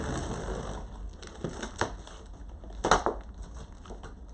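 A blade slitting the packing tape along the seam of a large cardboard shipping box, a grainy scraping rasp in the first second. About three seconds in come a loud sharp crack and a smaller one right after, from the cardboard and tape as the box is worked open.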